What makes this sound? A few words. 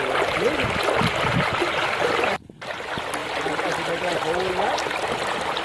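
rushing noise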